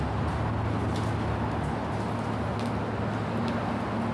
Sulphur point motorway walk underpass, Northcote Point, Auckland, New Zealand - Sulphur point motorway walk underpass
Recording made under the motorway en-route to Sulphur Beach Reserve
26 September 2019, 10:56